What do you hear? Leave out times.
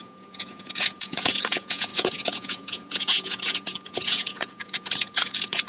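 Hands rubbing and pressing black foam sheets together along a seam: quiet, irregular scratching and crackling.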